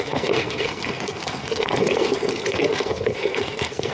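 A horse walking on sand: irregular soft hoof thuds and crunches, mixed with rubbing and knocks from a handheld camera jostled by the ride.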